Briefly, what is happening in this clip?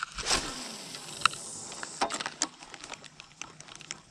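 Spinning reel being cranked to work a topwater lure, a run of small clicks and ticks.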